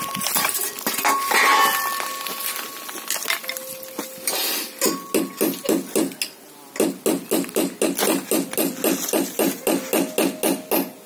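Hammer nailing boards: scattered knocks and clinks at first, then a fast, even run of blows, about four a second, each with a short metallic ring.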